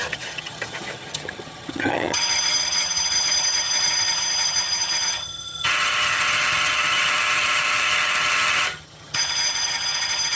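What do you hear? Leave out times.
A bank of electric doorbells and buzzers, sequenced by an IDEC Micro-1 PLC, ringing in changing combinations.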